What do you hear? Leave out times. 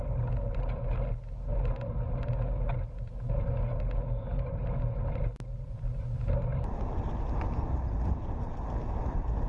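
Wind rushing over the microphone of an action camera on a moving mountain bike, mixed with the bike's tyres rolling on asphalt.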